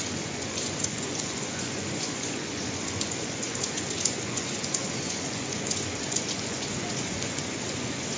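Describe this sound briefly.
Steady heavy rain falling, with a dense patter of individual drops ticking on nearby surfaces.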